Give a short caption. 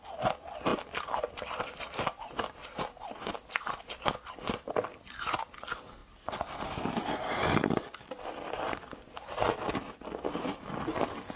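Close-up biting and chewing of a block of frosty green ice: a dense, irregular run of crisp crunches as bites are taken and chewed.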